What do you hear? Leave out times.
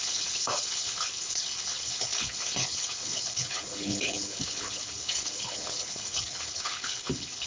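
Bacon sizzling steadily in a frying pan, with wooden spatulas scraping and turning the strips.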